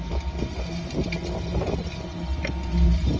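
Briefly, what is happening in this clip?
Steady low rumble of a 25 kW waste-oil boiler's burner running, with a few light clicks as the controller's button is pressed to raise the set temperature.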